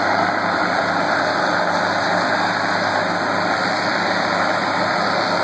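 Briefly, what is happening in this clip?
Ride-on power trowel's engine running steadily as its rotating blades finish a fresh concrete slab.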